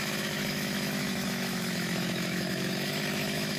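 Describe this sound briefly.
Stihl MS 361 two-stroke chainsaw cutting through pine logs and branches. It starts with one long cut, the engine pitch sagging under load.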